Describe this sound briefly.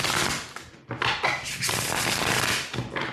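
A deck of tarot cards shuffled by hand: a few light taps and slides.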